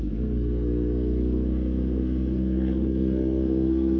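Kawasaki motorcycle engine idling steadily, warming up after a cold start.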